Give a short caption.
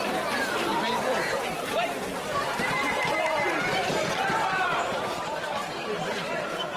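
Several people's voices shouting and talking over one another.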